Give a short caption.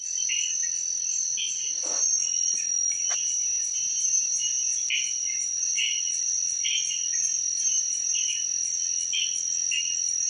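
Chorus of night insects such as crickets: a steady, high-pitched continuous trill, with many short chirps from other insects repeating just below it.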